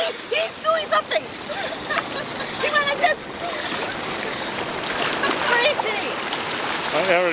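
Short, high excited cries and laughter from a few people, over a steady wash of surf and wind at the water's edge.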